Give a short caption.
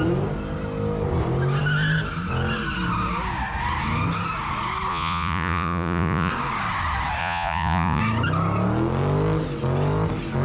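A car spinning donuts in tyre smoke: its engine revs up and down again and again while the tyres squeal without a break.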